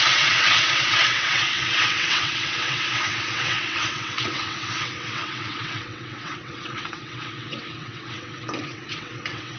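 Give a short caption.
Fresh mint leaves sizzling in oil in a metal kadai as they are stirred with a wooden spatula.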